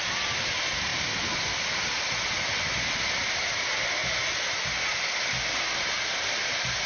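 Steam locomotive No. 2705 standing still and blowing off steam: a loud, steady hiss.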